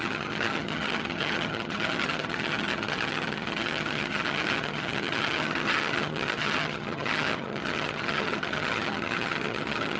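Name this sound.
bus engine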